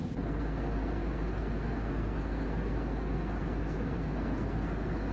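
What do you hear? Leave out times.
Steady airliner cabin noise, cut into several shots.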